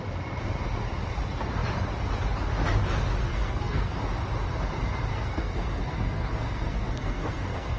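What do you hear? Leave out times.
Freight train's container wagons rolling past, a steady rumble of steel wheels on the rails with a few sharp clacks as the wheels run over the rail joints.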